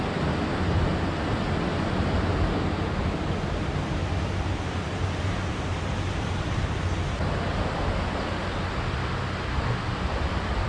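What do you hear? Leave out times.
Steady wind noise on the microphone, a rushing haze with a fluctuating low rumble.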